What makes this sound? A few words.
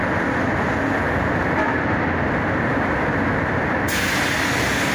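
spray gun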